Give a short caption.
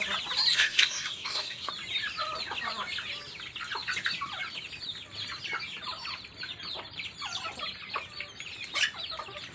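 A flock of chickens feeding: a continuous chorus of chicks' high peeping.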